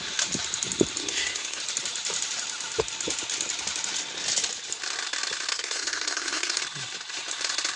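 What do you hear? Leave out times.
Battery-powered Thomas & Friends toy engines running on plastic track, their small motors and gears making a steady buzzing rattle.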